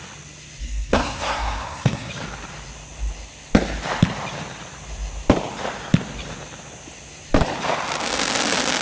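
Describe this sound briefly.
Treasure Map 500-gram fireworks cake firing its shots of flaming balls and reports.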